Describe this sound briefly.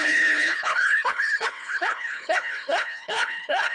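Loud laughter.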